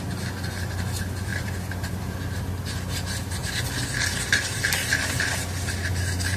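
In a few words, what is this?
stir stick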